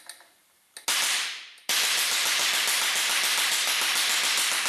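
Home-built tip jet detonation engine running on HHO (oxyhydrogen) gas: after a few faint clicks, one sharp bang about a second in, then from about two seconds in a loud continuous stream of rapid-fire pops and hiss as the tip jets fire and the rotor spins.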